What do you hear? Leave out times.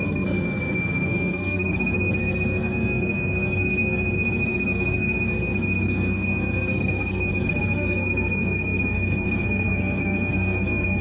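Cabin noise inside a Bustech CDi double-decker bus: a low, steady mechanical hum with a constant, thin, high-pitched whine over it.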